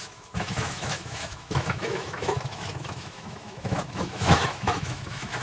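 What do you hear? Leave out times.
A backpack and camping gear being set down and handled on a wooden floor: rustling of fabric and straps with scattered knocks and clunks.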